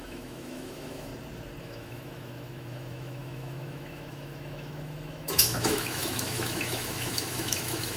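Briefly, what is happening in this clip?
Vintage GE Spacemaker portable top-load washing machine: a low hum as it fills.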